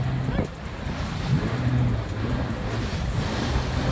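Jet ski engine running as it cruises, its pitch rising and falling a few times with the throttle, over rushing water and wind buffeting the microphone.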